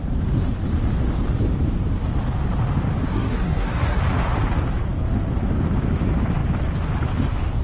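Wind rushing over a GoPro's microphone while skiing downhill, a steady low rumble, with the hiss of skis on snow swelling about halfway through.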